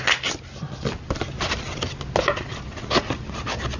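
Paper envelope being torn open by hand: a few sharp rips right at the start, then softer, scattered tearing and paper crackle.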